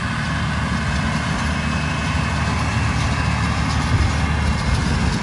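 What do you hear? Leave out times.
John Deere tractor's diesel engine running steadily.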